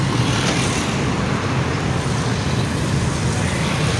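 Steady road traffic noise from cars and motorcycles passing on a busy city road.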